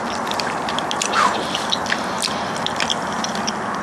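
A person chewing a bite of smoked brisket close to the microphone, with many small wet mouth clicks scattered through, over a steady background hiss.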